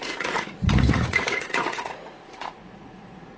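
Plastic toys clattering and knocking together as a hand rummages through a fabric toy bin. There is a quick run of clicks, then a louder burst of clatter with a dull thump about half a second in, then a few single clicks.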